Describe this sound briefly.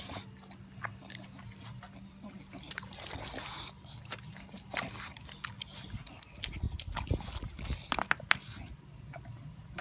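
Two bulldogs licking, slurping and chewing at frozen homemade dog ice pops on sticks.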